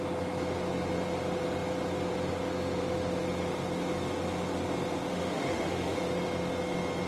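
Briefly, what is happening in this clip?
Ventrac 4520 compact tractor running with its Tough Cut mower engaged, cutting tall grass and cattails at a drained pond's edge: a steady engine drone with a held, even whine over it.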